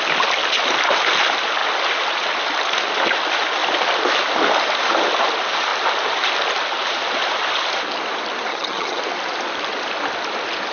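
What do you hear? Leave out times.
Shallow river running over rocks and stones: a steady rush of flowing water.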